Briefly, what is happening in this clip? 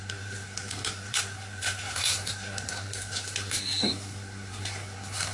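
Irregular clicks, taps and rustles of a USB soldering iron's cable and plastic packaging being handled, with the USB plug being pushed into a USB tester, over a steady low electrical hum.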